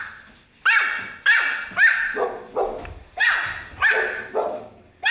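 Pomeranian puppy barking: about ten short, high-pitched yapping barks in quick succession, a few of them lower-pitched.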